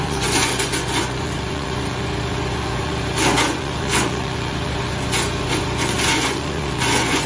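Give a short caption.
TK100WC commercial chipper/shredder running steadily.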